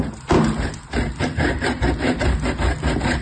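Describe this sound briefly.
A bar of soap grated on a metal box grater: quick rasping strokes.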